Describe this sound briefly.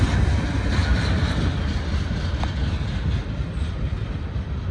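Long ethanol freight train rolling past: a steady low rumble of wheels on rail that slowly fades.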